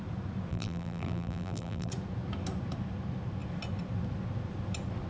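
Hand wrench snugging driveshaft yoke bolts, giving sharp metal clicks every half second or so, over a steady low hum.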